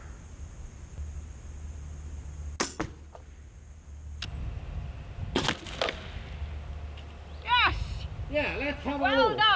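A crossbow shot: a sharp snap of the release about two and a half seconds in, then about five and a half seconds in two loud, sharp hits a moment apart as the bolt tears through a hanging balloon of non-Newtonian fluid (oobleck) and strikes a foam target block. Short exclamations from voices near the end.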